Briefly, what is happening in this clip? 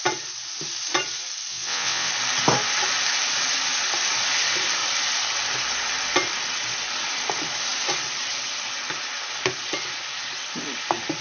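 Okra and onion frying in a frying pan: a steady sizzle, with a spatula stirring and knocking against the pan a dozen times.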